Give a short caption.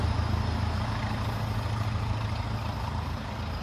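A pair of Class 20 diesel locomotives with English Electric 8SVT engines runs past.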